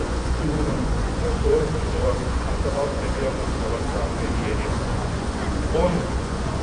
Vierchni Horad, Minsk, Belarus, at fountain
The Place of Freedom, morning mass in the church and working fountaim